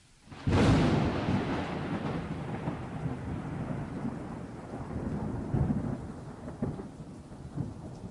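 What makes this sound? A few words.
thunder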